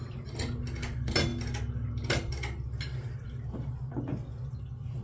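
A few light clicks and taps of a cardboard toy box with a clear plastic window being handled, spread out over several seconds above a faint steady hum.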